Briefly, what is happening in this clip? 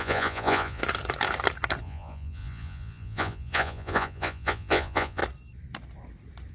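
Hands-on cooking preparation: rustling and crunching of ingredients being handled.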